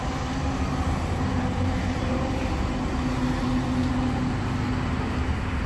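A steady low mechanical drone with a faint held tone, cutting off suddenly near the end.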